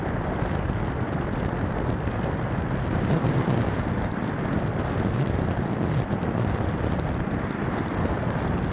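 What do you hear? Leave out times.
Steady wind rush over the onboard action camera's microphone as the Firstar 2000 V2 FPV glider flies, a constant noise with no clear motor pitch.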